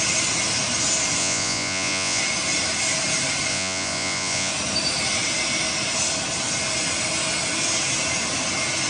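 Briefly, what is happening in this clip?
Steady din of metalworking machinery running.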